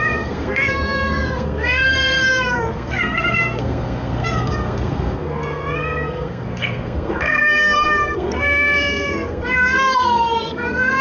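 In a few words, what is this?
cat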